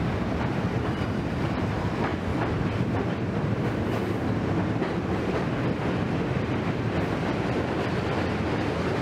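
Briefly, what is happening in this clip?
New York City subway train running into the station close beneath the listener, a loud, steady rush of steel wheels on the rails.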